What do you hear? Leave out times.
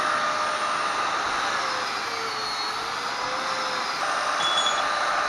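Handheld angle grinder running and grinding steel, its pitch wavering up and down as the load changes.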